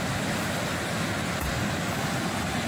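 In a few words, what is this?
hoe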